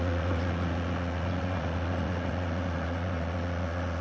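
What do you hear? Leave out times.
Hitachi UH045 excavator's diesel engine running steadily while the arm and bucket dig mud from a ditch. Its note shifts and a steady whine breaks off and resumes a few times.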